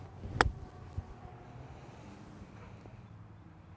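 A wedge striking a golf ball once from a fairway lie: a single sharp click about two-thirds of half a second in, then faint open-air quiet.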